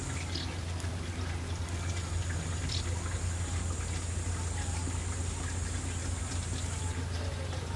Viraksaare, Estonia - evening sounds around summerhouses
birds, voices, door slams, tin roof snaps, bushcrickets
Paide vald, Järva County, Estonia, 10 July 2010